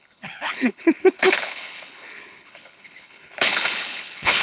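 Oil palm fronds, cut with a dodos (a chisel blade on a long pole), crashing down and rustling through the leaves. One sudden crash comes about one and a half seconds in and dies away slowly, and two more come close together near the end.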